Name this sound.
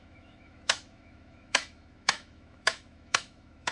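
knocks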